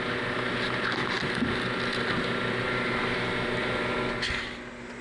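A steady mechanical hum, like a running motor or fan, that drops away near the end, with a few faint clicks and light handling noises.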